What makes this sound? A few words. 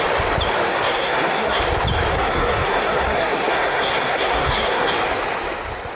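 stream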